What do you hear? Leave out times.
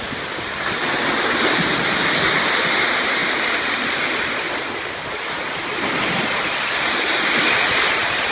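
Lake Erie waves washing and breaking on the shore.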